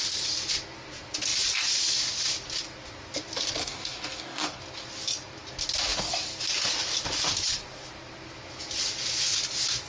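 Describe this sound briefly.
Foil-lined aluminium pans crinkling and rustling as they are handled and slid about on a stainless steel counter, with several sharp knocks and clicks as they are set down. A steady low hum runs underneath.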